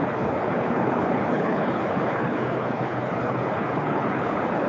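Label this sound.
ambient noise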